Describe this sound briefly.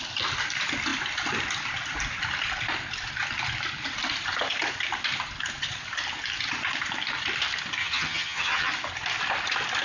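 Heavy hailstorm with rain: hailstones up to about 2 inches across striking tarp-covered vehicles and the ground in a dense, steady clatter of countless small sharp impacts.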